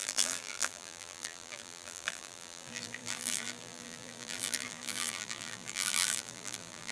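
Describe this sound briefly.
Scattered light clicks and paper rustles as small paper cut-outs are handled and fed into a hand-cranked Xyron Create-a-Sticker machine.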